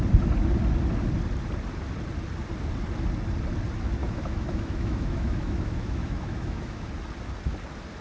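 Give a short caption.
Low rumbling noise with no clear notes opens an ambient drone track.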